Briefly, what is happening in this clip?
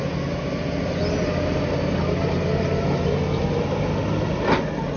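Bulldozer diesel engine running steadily under work.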